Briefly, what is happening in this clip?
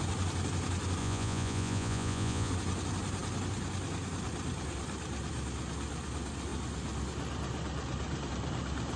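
Combine harvester's engine running steadily as its unloading auger pours threshed wheat grain out of the spout, a continuous low hum under an even rushing noise.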